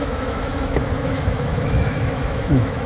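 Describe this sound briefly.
Asian honeybees (Korean native bees, Apis cerana) buzzing steadily around the hive entrance, stirred up and touchy from the hive being disturbed.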